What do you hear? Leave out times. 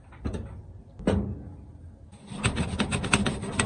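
Household cleaning sounds: scrubbing and wiping on a stainless-steel gas stove top, with scattered knocks and clicks.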